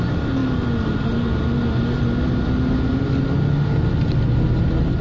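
Moving road vehicle heard from inside: a steady low rumble with a motor tone that slowly falls in pitch, over a thin, high, steady whine.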